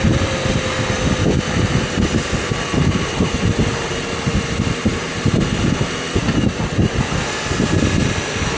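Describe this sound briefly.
BMW R18 Transcontinental's big boxer twin engine running under way in third gear, with wind buffeting the microphone in short gusts throughout.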